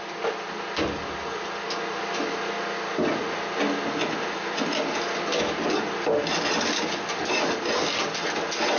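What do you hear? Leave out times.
Plasma cutter cutting rusted sheet steel.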